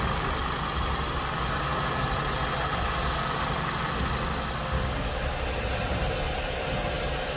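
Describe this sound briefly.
Belt grinder running under load, its abrasive belt grinding a hardened steel truck-spring blank: a steady, loud grinding hiss over the hum of the motor, with small shifts in pitch as the work is pressed on and moved.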